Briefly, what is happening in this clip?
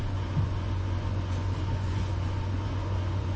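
Steady low machinery hum, with a few light clicks and rustles from hands working in the cabinet wiring.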